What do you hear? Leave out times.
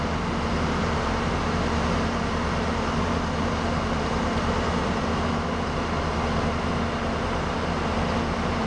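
Heavy truck engine idling with a steady low hum.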